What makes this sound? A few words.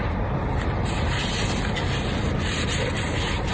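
food packaging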